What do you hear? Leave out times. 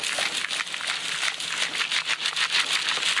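A bait riddle being shaken over a bucket to sieve worms out of their soil: loose earth rattles and patters through the mesh in a dense, continuous stream of small ticks and rustles.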